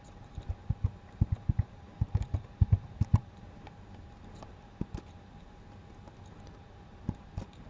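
Computer keyboard keystrokes typing a password: a quick run of about a dozen key clicks between a half and three and a half seconds in, then a few single clicks later on.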